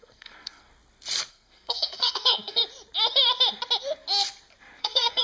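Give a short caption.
Baby cackling with laughter in repeated bursts, set off by paper being torn.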